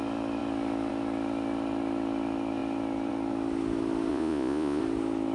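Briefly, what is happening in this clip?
Motorcycle engine held at a steady cruising speed: an even, unchanging drone with wind rushing past the helmet-mounted microphone.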